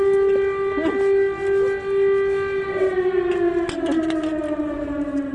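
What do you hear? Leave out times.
Civil-defence air-raid siren sounding the all-clear.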